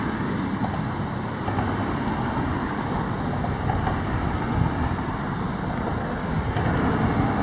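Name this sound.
traffic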